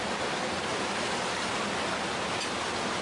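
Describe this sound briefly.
Surf breaking on a rocky shore: a steady, loud rushing wash of waves.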